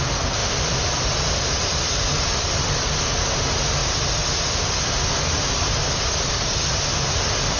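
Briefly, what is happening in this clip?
Iwata spray gun with a platinum air cap spraying clear coat: a loud, steady hiss of compressed air atomising the paint, with a low steady rumble of the spray booth's airflow beneath.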